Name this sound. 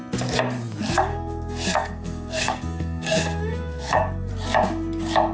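knife chopping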